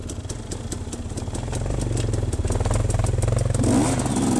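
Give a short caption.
KTM EXC 250 single-cylinder two-stroke dirt bike engine revving up and down under constant throttle changes as it climbs a rocky trail, with rocks and the bike clattering.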